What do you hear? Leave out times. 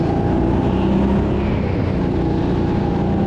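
Rental Biz go-kart's engine running steadily as heard from the driver's seat, its pitch rising and falling a little through the corners.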